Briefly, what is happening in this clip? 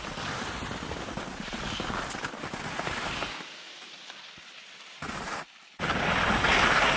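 Wind rushing over a body-worn camera's microphone during a downhill ski run, with skis hissing and scraping on the snow.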